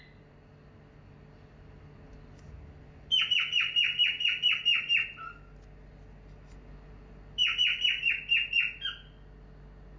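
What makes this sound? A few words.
cockatiel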